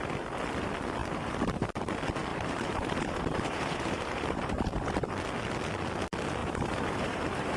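Steady wind rumble buffeting a phone microphone as it moves along a road, with vehicle noise under it; the sound cuts out for an instant twice.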